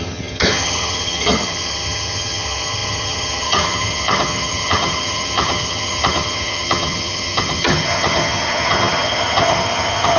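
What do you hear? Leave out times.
TIG welding arc from a Miller Dynasty inverter butt-welding a titanium seat tube on a motor-driven rotary fixture.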